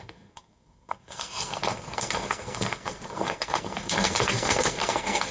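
Craft paper scraps rustling and crinkling as they are handled and sorted by hand: a couple of small rustles, then steady crinkling from about one and a half seconds in, loudest near the end.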